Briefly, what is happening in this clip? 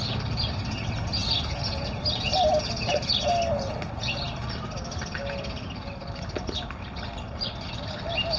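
Several birds chirping and calling: many short high chirps, along with repeated lower, curving calls scattered through the whole stretch, over a steady low background hiss.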